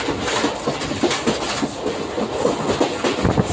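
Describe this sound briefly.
Passenger train running at about 75–80 km/h, heard from on board: a steady rumble of the wheels on the rails with frequent irregular clacks over the rail joints.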